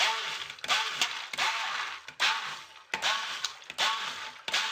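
Stick blender pulsed on and off in short bursts, about seven in a row, each starting with a quick whirring spin-up. It is blending mica colourant into soap-making oils.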